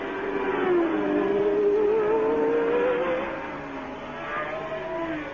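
1982 McLaren Formula One car's Ford-Cosworth DFV V8 at full throttle, its note climbing steadily as it accelerates, with other engine notes dropping in pitch as cars pass by.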